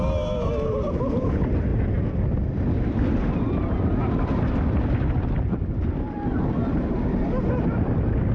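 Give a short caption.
Loud, steady wind buffeting the microphone together with the running noise of a Bolliger & Mabillard floorless roller coaster train on its track.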